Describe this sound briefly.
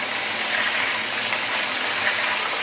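Whole black pomfret deep-frying in hot oil in a stainless steel wok: a steady sizzle with a few short sharp clicks.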